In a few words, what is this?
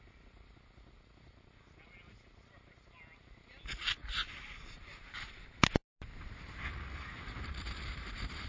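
wind and water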